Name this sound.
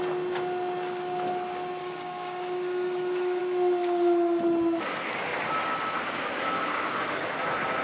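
machine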